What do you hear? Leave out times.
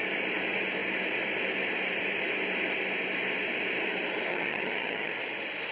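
Soko G-2 Galeb's Rolls-Royce Viper turbojet running steadily. It is heard first from inside the cockpit as a steady roar with a low hum and a high whine.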